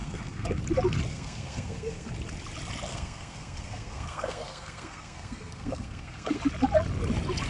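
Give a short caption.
Small waves lapping and splashing against a rocky lakeshore, with wind rumbling on the microphone.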